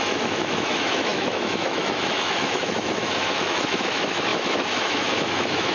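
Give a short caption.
International DT466 inline-six turbo diesel of a work truck running steadily at a constant speed.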